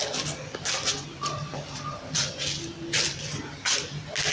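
Footsteps crunching along a path at walking pace, a short scrape about every half second, over a faint steady hum.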